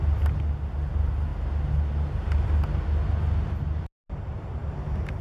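Steady low rumble of distant highway traffic, with a few faint brief high ticks. The sound drops out for a split second about three-quarters of the way through.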